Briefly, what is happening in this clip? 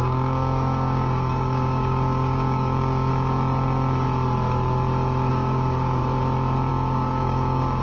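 Treefarmer log skidder's diesel engine working under load while dragging a hitch of logs, its pitch rising and falling with the throttle.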